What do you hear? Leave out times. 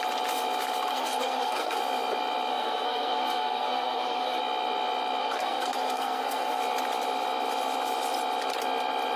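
A steady machine hum made of several fixed tones, with a few light clicks now and then.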